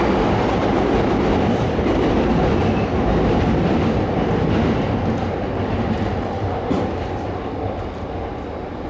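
A train running on rails with wheel clatter, loudest at first and then fading steadily as it moves away.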